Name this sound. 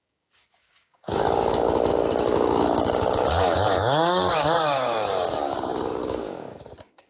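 chainsaw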